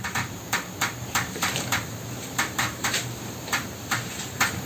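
Glass pane of a sliding window rattling in its frame: irregular light knocks and ticks, about three or four a second and crowding closer near the end, over a faint steady low hum. The glass is being shaken by a distant boom.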